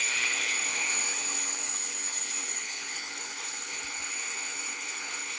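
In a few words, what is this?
rotary tool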